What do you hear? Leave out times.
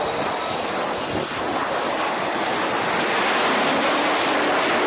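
Jet roar of an F/A-18 fighter on approach to an aircraft carrier deck and landing. The roar grows somewhat louder toward the later part, with a thin high engine whine running through it.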